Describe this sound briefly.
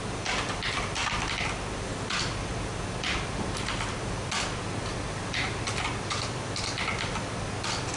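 Computer keyboard being typed on: clusters of quick keystrokes with short pauses between them, as lines of code are entered.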